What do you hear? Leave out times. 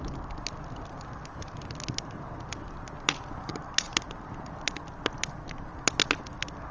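Scrap-wood fire with a plywood board laid across it, crackling in a stone fire pit: scattered sharp pops over a steady low hiss.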